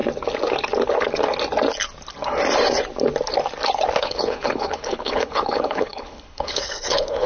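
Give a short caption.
Close-miked ASMR eating sounds of spicy sauce-coated chicken feet being bitten, chewed and sucked: a dense run of wet mouth clicks and smacks.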